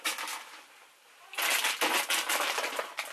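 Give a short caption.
Candy packaging crinkling and rustling as wrappers and bags are handled.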